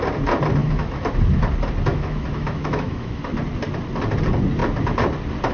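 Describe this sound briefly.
Medium rain falling on a metal window sill, heard from inside the room: a steady hiss full of separate drop taps on the metal.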